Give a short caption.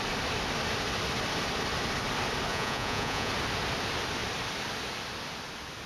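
Ocean surf breaking and rushing over rocks.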